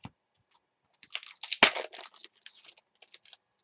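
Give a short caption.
Foil trading-card pack wrapper and cards being handled: scattered light clicks.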